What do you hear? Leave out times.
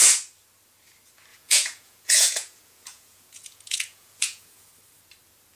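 Baikal IZH MP-53M .177 spring-piston break-barrel air pistol, its mainspring tuned and greased with moly.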